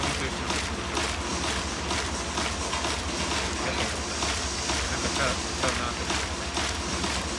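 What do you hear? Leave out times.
Crowd chatter in an indoor domed baseball stadium, with a steady low hum and a faint regular ticking beat running through it.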